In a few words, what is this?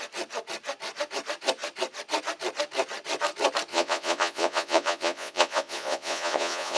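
hand saw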